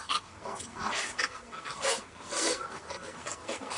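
Close-miked chewing of a crispy fried pastry stuffed with greens: irregular crunches and mouth sounds, several to the second, loudest a little after one second and around two and a half seconds in.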